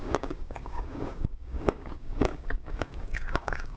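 Ice frozen from passion fruit juice being crunched between the teeth and chewed: a run of sharp, irregular cracks, several a second, picked up close by a clip-on microphone.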